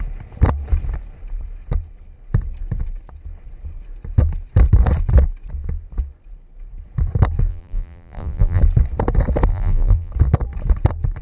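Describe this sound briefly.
Downhill mountain bike clattering over a rocky dirt trail: rapid, irregular knocks and rattles as the tyres, chain and frame hit rocks, over a constant low rumble, heard from a helmet-mounted camera.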